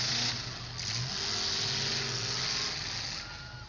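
Demolition derby cars' V8 engines revving hard under load as the cars shove against one another, a loud rough engine noise that eases off a little near the end.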